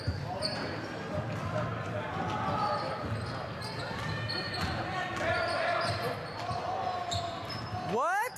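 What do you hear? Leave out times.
Youth basketball game in a gym.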